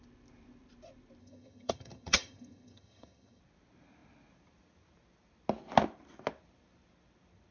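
Plastic food containers knocking and being set down on a table: a quick cluster of sharp clacks about one and a half seconds in, and another about five and a half seconds in.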